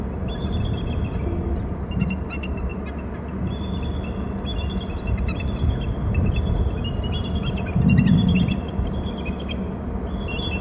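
Small birds chirping: many short, clear, high calls, repeated in quick clusters throughout. Behind them is a steady low rumble of background noise.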